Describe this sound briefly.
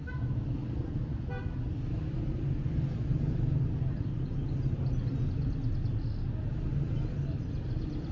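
Street traffic: a steady low rumble of passing cars.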